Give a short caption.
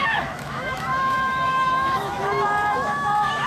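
Several people shouting encouragement at once, overlapping high-pitched calls, many of them held long.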